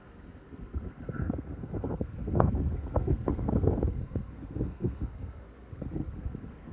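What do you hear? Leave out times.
Wind buffeting the microphone in uneven gusts.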